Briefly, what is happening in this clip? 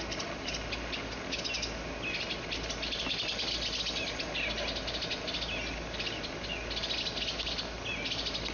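Eastern bluebirds calling over and over in short chirps: the parents' agitated calling at the nest box while their young fledge. A steady low rumble runs underneath.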